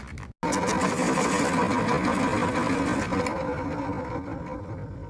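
Electric pencil sharpener running and grinding a Dixon Ticonderoga wood pencil for about three seconds, easing off near the end. A brief rustle comes just before it.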